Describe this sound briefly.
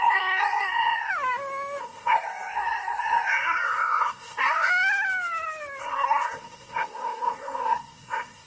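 A dog howling and whining in drawn-out, wavering cries that rise and fall in pitch.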